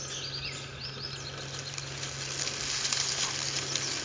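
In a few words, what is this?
leaf rustling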